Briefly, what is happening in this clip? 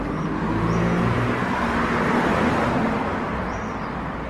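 A motor vehicle passing close by on a city street.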